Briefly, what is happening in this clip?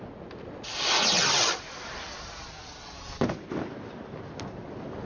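Firework rockets from a Sky Explorer rocket set.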